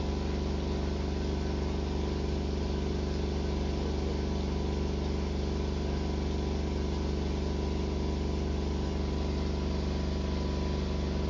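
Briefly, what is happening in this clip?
Multirotor agricultural spray drone's propellers humming.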